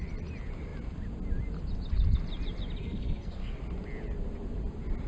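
Wind rumbling on the microphone, with one strong gust a little under two and a half seconds in. Birds are calling over it: a quick trill of repeated high notes and several short chirps.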